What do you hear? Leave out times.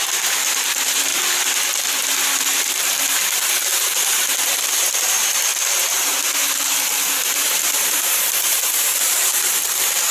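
Model E257 series train running on its track: a low motor hum under rapid clicking of the wheels over the rail joints.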